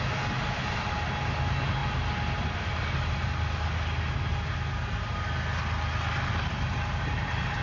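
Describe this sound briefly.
Diesel-electric freight locomotive at the rear of the train going by and moving away: a steady low engine drone with wheel and rail noise over it.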